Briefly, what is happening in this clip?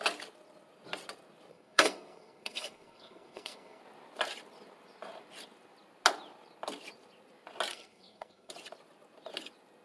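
Utensils scraping and tapping against a plastic tub in irregular short strokes, a few of them sharper and louder.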